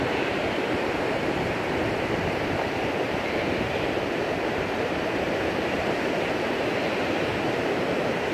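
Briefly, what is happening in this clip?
Waves breaking on a sandy beach: a steady wash of surf.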